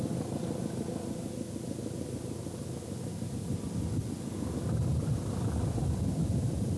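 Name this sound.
train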